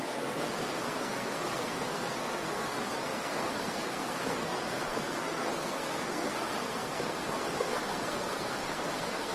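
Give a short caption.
Steady rain falling, an even hiss that holds unchanged throughout.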